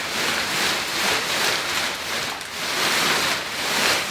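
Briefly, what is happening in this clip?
Clear 3-mil plastic sheeting rustling and crinkling as the paint booth's plastic walls drop down from the ceiling.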